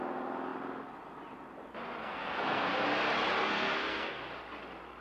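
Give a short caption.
A car driving past: engine and road noise swell and fade, with the engine tone falling after the first pass.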